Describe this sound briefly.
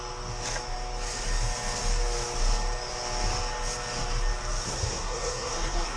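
Snow shovel scraping soft snow off wooden deck boards in repeated short strokes, over a steady droning hum.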